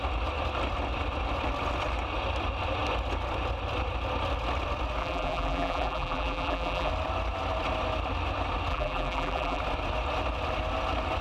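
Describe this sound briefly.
305 sprint car's V8 engine running steadily at speed on a dirt track, heard from inside the open cockpit as a constant, loud din of engine and wind.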